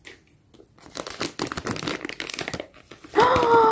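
Thin plastic blind-bag packaging crinkling and rustling as it is torn open and handled by hand, in dense irregular crackles for about two seconds. Near the end a short, held excited vocal "ooh".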